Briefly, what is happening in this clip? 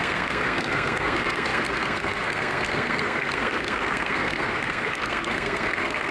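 A large theatre audience applauding steadily, a dense, even clapping with no break.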